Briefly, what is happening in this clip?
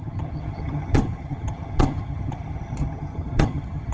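Starmine barrage of large aerial firework shells.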